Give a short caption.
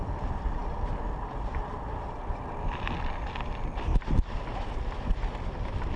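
Riding a Raleigh MXR DS 29er mountain bike on a tarmac road, with wind buffeting the chest-mounted action camera's microphone in uneven gusts over the rolling of the tyres.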